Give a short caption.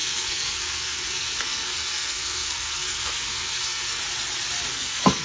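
Chicken, onion and garlic sizzling in oil in an aluminium pot: a steady frying hiss.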